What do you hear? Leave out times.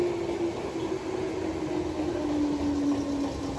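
Meitetsu 6000 series electric train pulling into the station. Its running noise grows louder as it comes alongside, with a whine that falls steadily in pitch as it slows.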